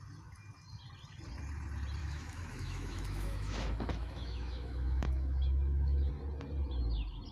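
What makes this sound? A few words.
birds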